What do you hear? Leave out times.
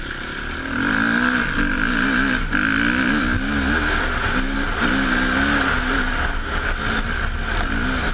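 Motocross bike engine revving hard and backing off as it is ridden round the track, its pitch climbing in several surges and dropping between them, picked up close by a helmet-mounted camera.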